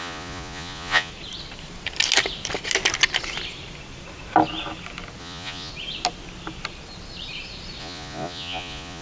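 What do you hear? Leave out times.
Sharp clicks and taps of metal cabinet hinges and a tape measure being handled on pine cupboard doors.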